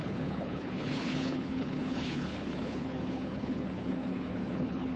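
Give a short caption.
Boat's engine running with a steady hum, under a constant wash of wind and water noise.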